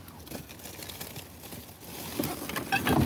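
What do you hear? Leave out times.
White plastic bags rustling as clothing is stuffed into them and loaded into a car, with several sharp knocks and thumps scattered through.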